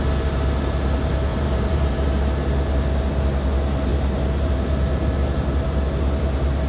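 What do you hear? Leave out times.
Helicopter in flight, heard from inside the cabin: the engine and rotor make a loud, steady drone with a heavy low rumble and a constant whine above it.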